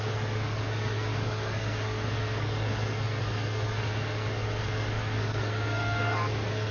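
A steady low electrical hum with even hiss, starting abruptly. Near the end a faint pitched tone sounds twice briefly.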